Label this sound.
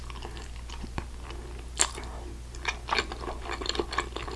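chewing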